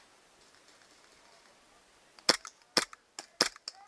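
WE G17 gas-blowback airsoft pistol firing three shots about half a second apart, each sharp pop followed by softer clicks, starting a little past halfway.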